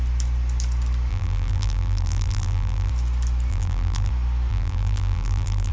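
Computer keyboard typing: light, irregular keystrokes, with one sharper key press near the end, over a low steady hum.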